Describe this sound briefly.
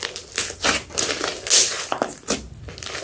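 Thick slime packed with small foam beads being squeezed and stretched by hand, giving dense, irregular sticky crackles and pops.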